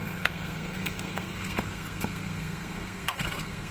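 A small engine idling steadily at low level, with a few sharp clicks and knocks of handling; the hum stops about three seconds in.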